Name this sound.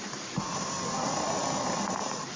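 zoom motor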